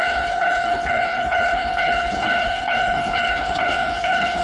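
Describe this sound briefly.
Japanese level-crossing warning bell ringing steadily.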